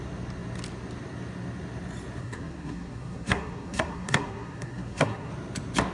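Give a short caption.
Two metal spatulas chopping cream-filled biscuits on a steel rolled-ice-cream cold plate.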